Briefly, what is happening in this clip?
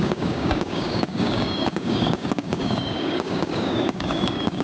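Aerial fireworks display: a rapid, continuous string of sharp bangs as shells launch and burst, over a steady low rumble.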